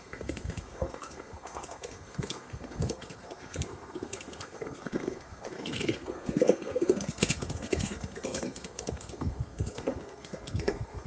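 Wheels of a ride-on 7.5-inch-gauge miniature train clicking and rattling irregularly over the rail joints, over a low rumble from the moving train.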